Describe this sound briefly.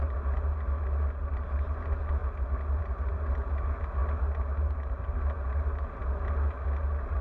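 Steady low rumble of wind and road noise on the microphone of an action camera riding on a moving road bike.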